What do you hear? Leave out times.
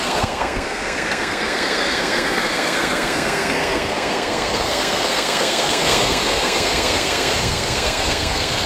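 River water flowing over rocks, with a small cascade splashing in from the bank: a steady rush of water.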